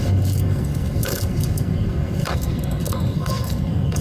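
A cast net being handled, giving a few short clinks and rustles from its weighted edge and mesh, with a sharper one a little past a second in and another about halfway, over a steady low background noise.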